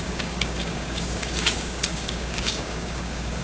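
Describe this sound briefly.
Hands handling a plastic 3.5-inch floppy disk shell: a soft rub and a few faint plastic clicks and ticks, over a steady low hum.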